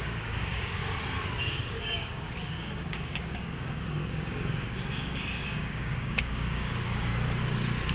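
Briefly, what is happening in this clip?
Roadside street background: a steady low rumble of traffic.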